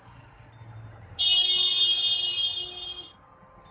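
A loud, steady, buzzing horn-like tone starts about one and a half seconds in, holds for about two seconds, then tails off.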